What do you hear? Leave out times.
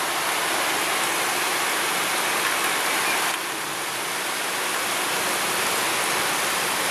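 Heavy thunderstorm downpour: a steady, dense hiss of rain.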